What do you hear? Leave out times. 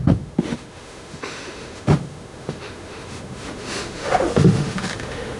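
Handling noises from wiping an inkjet printhead with a towel: soft rustling of terry cloth with scattered light knocks and clicks of the plastic printer carriage being moved.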